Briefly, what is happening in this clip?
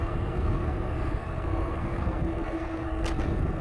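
A bicycle riding along a trail, with steady tyre noise, a constant hum and wind rumble on the phone's microphone.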